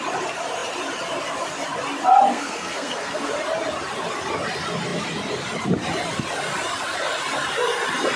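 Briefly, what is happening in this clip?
Steady rush of a waterfall pouring over rocks into a pool.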